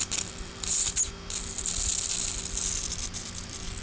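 Homemade plasma globe powered by a flyback transformer driver, hissing and buzzing with high-voltage discharge, with a steady hum underneath. The hiss cuts out briefly a few times in the first second and a half.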